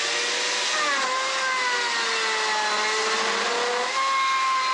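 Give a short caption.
Chainsaw carving into a wooden log, its motor pitch rising and sagging as the chain bites and frees in the wood.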